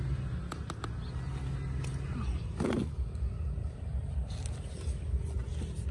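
Hands rummaging through rubbish: scattered clicks and crackles of plastic and debris being handled, with one loud knock a little past two and a half seconds in, over a steady low rumble.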